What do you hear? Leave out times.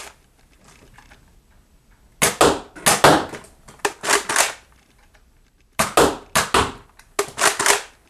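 Nerf Elite Rough Cut 2x4 pump-action dart blaster being primed and fired.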